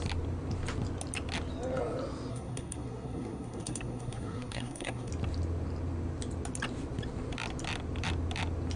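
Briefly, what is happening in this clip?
Computer keyboard being typed on: scattered, irregular keystrokes and clicks with uneven gaps between them.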